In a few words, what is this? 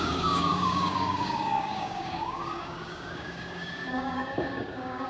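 siren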